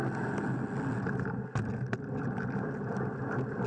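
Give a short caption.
Wind rush and tyre rolling noise on a camera riding along with a bicycle at about 20 km/h, a steady muffled rumble, with occasional short knocks and rattles from bumps in the road surface.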